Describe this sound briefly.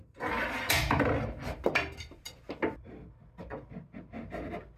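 3D-printed plastic end caps being pushed and worked into the ends of cut frame profiles: rubbing and scraping with a string of clicks and knocks.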